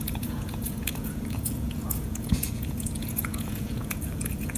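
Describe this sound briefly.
A cat eating wet pâté cat food off a ceramic plate.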